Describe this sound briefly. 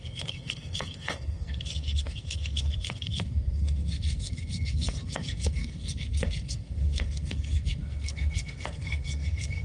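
Machete blade chopping and shaving a thin bamboo stick on a wooden block.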